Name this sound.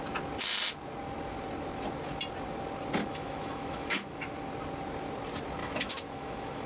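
welder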